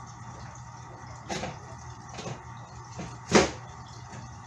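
Wire door of a plastic pet carrier being handled: a few knocks and rattles, the loudest about three and a half seconds in, over a steady low hum.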